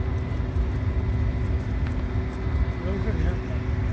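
Steady low rumble of city background noise with a thin constant hum, and faint voices or calls about three seconds in.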